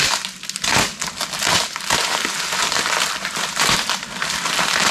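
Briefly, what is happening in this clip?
Bubble wrap and plastic packaging crinkling and rustling as it is pulled and cut open with a razor blade, with irregular sharp crackles.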